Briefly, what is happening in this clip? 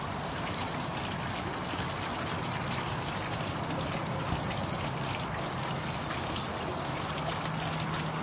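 Small fountain's water splashing and trickling steadily, with fine droplet patter.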